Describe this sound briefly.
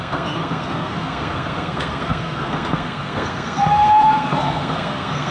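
Heritage railway passenger coaches rolling slowly past on the track, wheels rumbling and clicking over the rail joints.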